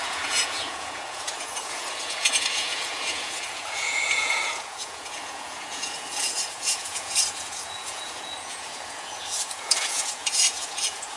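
Gloved hands handling a wooden thread gauge and rummaging through a metal box of faucet seats: faint rustling and small clicks, with a brief squeak about three and a half seconds in and a cluster of clicks near the end.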